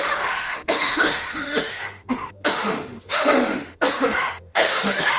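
A man's genuine coughing fit from illness: about eight loud coughs in quick succession, each under a second long.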